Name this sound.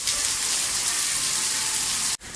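rain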